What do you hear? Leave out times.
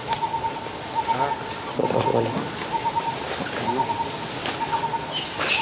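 Outdoor tree ambience: a steady high-pitched insect drone with a bird calling over and over in short pulses.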